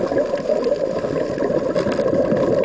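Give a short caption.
Steady underwater noise: a continuous bubbling, gurgling rush of water picked up by a submerged camera.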